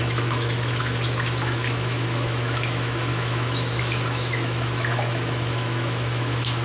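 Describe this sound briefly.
Water running through a three-handle bathtub and shower valve as its handles are turned.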